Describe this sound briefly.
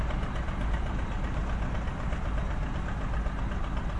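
A diesel rail vehicle's engine running steadily at idle, an even, unchanging drone.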